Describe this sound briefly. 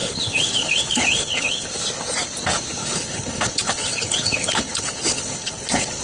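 Close-up eating sounds: chewing, lip smacks and small clicks as rice and curry are eaten by hand off a banana leaf. Behind them a bird repeats a short, rapid trilling call several times.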